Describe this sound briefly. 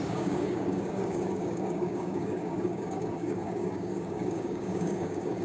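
An old meat mincer machine running steadily, a continuous mechanical rumble and hum as meat is ground through its plate.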